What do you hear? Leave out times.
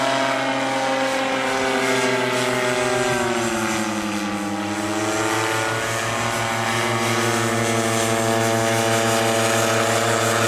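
Paratrike's engine and propeller running steadily in flight overhead.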